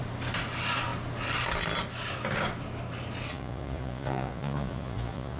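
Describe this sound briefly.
Butchering work on a cutting table: short scrapes, rubs and knocks of knives and meat being handled.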